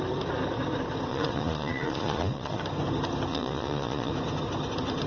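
Heavy truck's diesel engine running at low speed, heard from inside the cab, with constant small rattles and clicks from the cab as it moves over the dirt road.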